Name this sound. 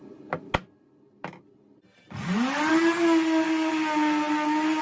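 orbital sander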